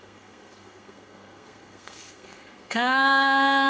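A woman singing unaccompanied: after a quiet pause she comes in about three seconds in on one long held note.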